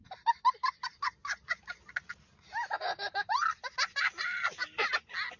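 A small child's high-pitched laughter: a quick run of short cackling bursts, then longer wavering squeals from about two and a half seconds in.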